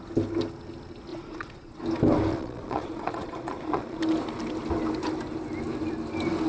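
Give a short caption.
Water running from a tap into a stainless-steel sink while hands are washed under it.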